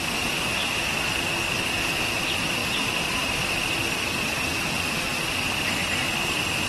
TaoMi Li., 桃米里 Puli Township - Early morning
Bird calls, Insect sounds, Early morning, Crowing sounds
Zoom H2n MS+XY
Puli Township, 桃米巷11-3號, April 2015